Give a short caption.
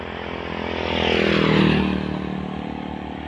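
Small motorcycle passing close by.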